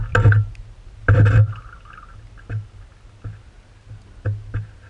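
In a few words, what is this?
underwater knocks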